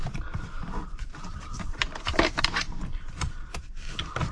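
Plastic console trim and leather shift boot being handled and worked down over the gear shifter: an irregular run of clicks, knocks and scrapes.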